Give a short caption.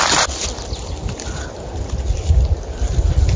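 A dog tearing and chewing grass close to the microphone.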